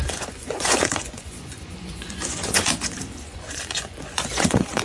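Fishing tackle being handled as a lead sinker is threaded onto the line: soft rustling with a few sharp clicks, the loudest near the end.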